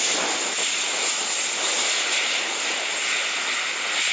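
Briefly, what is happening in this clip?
Jet engines of an Airbus A321 (IAE V2500 turbofans) spooling up for takeoff.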